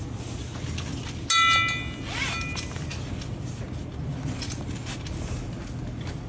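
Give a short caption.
Nylon webbing being handled and threaded around a scuba cylinder: faint rustling and small knocks.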